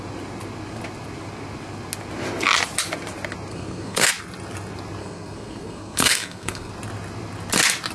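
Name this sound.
airsoft pistol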